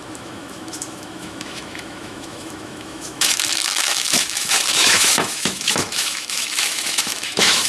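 Plastic packaging of enoki mushrooms crinkling and crackling as a knife cuts through the bag and it is pulled off the mushrooms. It starts suddenly about three and a half seconds in, with many sharp crackles. Before that there is only a quieter low steady hum.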